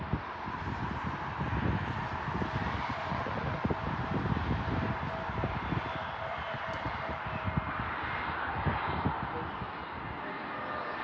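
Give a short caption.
Twin-engine jet airliner landing. Uneven low rumbling on approach gives way after touchdown to a swelling engine roar.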